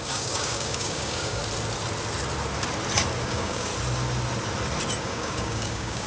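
A steady low droning hum, with a faint click or two.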